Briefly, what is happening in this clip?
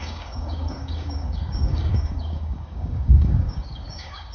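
A flock of racing pigeons cooing on a loft's landing board, with short high chirps scattered through. Wind rumbles on the microphone.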